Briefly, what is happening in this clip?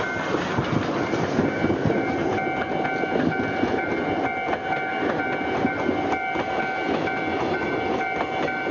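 A level-crossing alarm rings in a steady, even rhythm as a steam-hauled passenger train approaches.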